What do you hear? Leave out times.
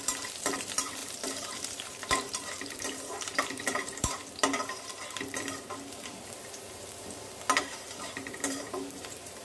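Garlic cloves, fennel seeds and curry leaves sizzling gently in hot oil in a kadai, a spatula stirring them and knocking and scraping against the pan at irregular moments, with a short metallic ring after the sharper strikes. This is the tempering stage, the garlic being fried until golden.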